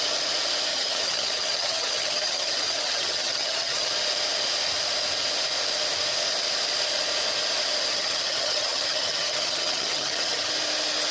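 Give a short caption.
Electric belt sander running with a rusty steel dagger blade pressed against the abrasive belt, grinding the rust off in a steady whine and rasp.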